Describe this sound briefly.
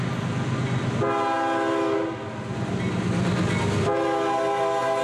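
Air horn of the lead locomotive of an approaching CSX freight train, a GE ES40DC, sounding five blasts, long and short in turn, each a steady multi-note chord.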